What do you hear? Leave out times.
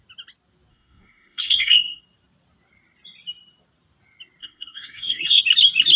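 Decoy songbird (pikat) calling in bursts of rapid, chattering chirps.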